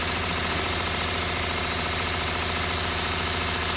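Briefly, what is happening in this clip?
Six-spindle CNC needle winding machine running at high speed, winding wire onto brushless motor stators with a steady mechanical hum.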